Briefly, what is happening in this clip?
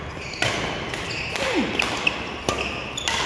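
Badminton doubles rally in a large hall.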